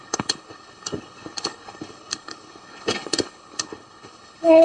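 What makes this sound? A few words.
cooking fire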